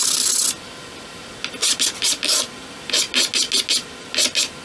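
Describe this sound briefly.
A small metal hand-plane part rubbed back and forth on sandpaper over a flat board, lapping it flat.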